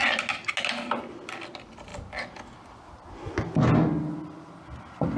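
Socket wrench and metal parts clicking and clinking as a crankshaft bearing-cap bolt is loosened on a John Deere Model E hit-and-miss engine. There is a single heavier thunk about three and a half seconds in and a few lighter knocks near the end.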